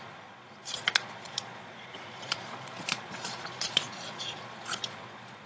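A small square of paper being folded and creased by hand: faint, scattered crackles and crinkles of the paper, starting about half a second in.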